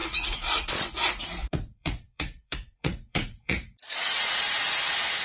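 A run of workshop tool sounds: first scraping and rubbing, then about seven quick, even strokes of a hand tool. A power tool then runs steadily with a thin high whine for about two seconds and stops.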